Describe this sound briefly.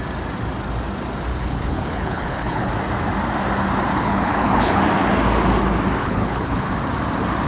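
City street traffic.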